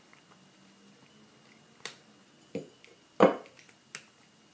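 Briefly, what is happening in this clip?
A kitten crunching dry cat food kibble from a plate: scattered sharp crunches and clicks.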